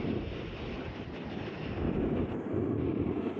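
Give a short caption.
Snowboard sliding over snow, a steady rushing scrape with wind on the microphone.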